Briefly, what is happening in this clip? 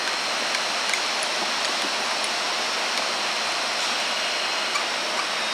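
Steady loud hiss of brewery room noise, with scattered metal clicks and clinks as a braided hose is fitted to a fermenter's cone valve with a stainless tri-clamp.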